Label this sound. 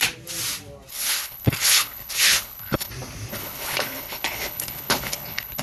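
scraping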